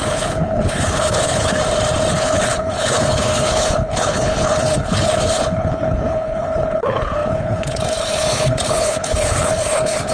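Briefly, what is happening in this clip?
Belt-driven wood lathe running with a steady hum while a hand-held turning tool cuts the spinning wood, a rough scraping hiss of shavings coming off that stops and starts many times as the tool is lifted and set back.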